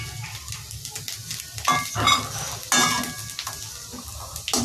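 Coconut pieces sizzling in hot oil in a kadai while a spatula scrapes and scoops them out, with a few sharp scrapes and clinks of the spatula against the pan.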